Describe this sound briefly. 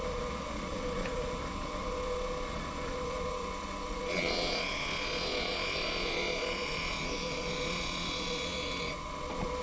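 Bench grinder with a diamond wheel running with a steady hum.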